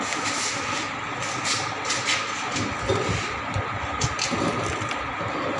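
Moulding sand being scooped, broken up and spread by hand in a moulding box, in short, irregular gritty rustles and scrapes, over a steady faint hum.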